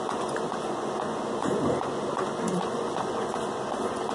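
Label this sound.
ticking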